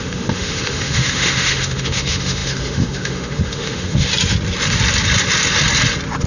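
Dirt shaken through a metal trap sifter's wire screen, a gritty hiss that grows louder about two-thirds of the way through, as the sifted dirt covers a foothold trap.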